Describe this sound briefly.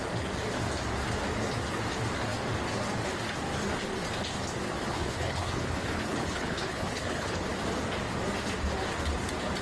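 Steady rain: an even hiss with scattered small ticks throughout.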